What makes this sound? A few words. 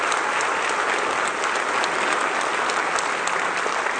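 applause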